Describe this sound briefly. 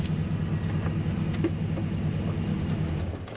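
Chevrolet Silverado 2500HD pickup's engine running as the truck drives slowly, its pitch rising and falling, while the tyres crackle over dry leaves and twigs.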